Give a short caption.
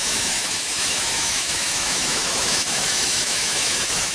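Abrasive chop saw cutting through steel plate: the cut-off wheel grinds steadily through the metal, a continuous hissing grind with no let-up.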